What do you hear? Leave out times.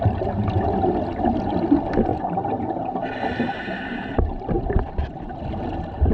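A scuba diver breathing through a regulator underwater.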